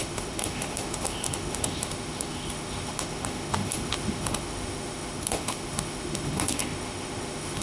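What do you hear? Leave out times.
Lock picking in an ERA discus padlock's 4-pin cylinder: a hook pick working the pin tumblers under tension. Many sharp little metallic clicks come at an irregular pace.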